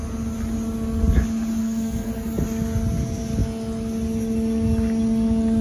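Wind buffeting the microphone in uneven low gusts, over a steady low hum.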